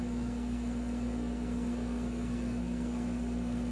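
Steady room hum: a constant low drone with one unchanging pitched tone running through it, no other events.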